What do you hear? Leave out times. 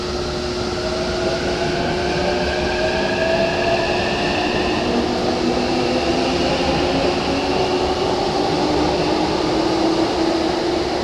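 A stationary E231 series commuter car (trailer car SaHa E231-133) hums steadily from its onboard equipment, with one constant tone.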